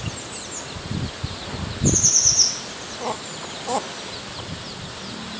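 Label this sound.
goat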